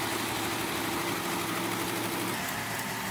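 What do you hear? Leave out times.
Off-road vehicle engines idling steadily, the engine note changing a couple of times.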